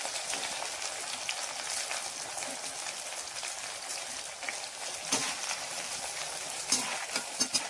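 Onions sizzling as they fry in sesame oil in an iron kadai, stirred with a perforated metal spatula. The spatula scrapes and clicks sharply against the pan a few times in the second half.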